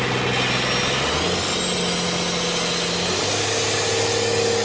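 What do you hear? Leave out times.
Used Cummins 5.9L 12-valve inline-six turbo diesel running during its run-in. Its speed steps up and down several times.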